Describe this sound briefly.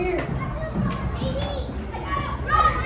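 Crowd of children playing, many young voices shouting and calling over one another.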